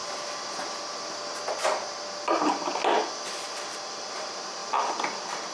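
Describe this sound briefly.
Scattered knocks and clicks of hand work on a mower (a tape measure and parts being handled), a handful of separate sharp sounds over a steady background hum.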